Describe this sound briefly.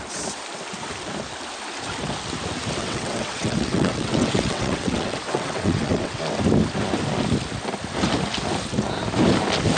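River water rushing over shallow, stony rapids around a wooden raft.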